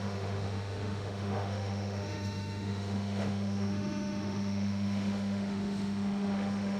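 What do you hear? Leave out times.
Automatic dough divider-rounder running with a steady electric motor hum.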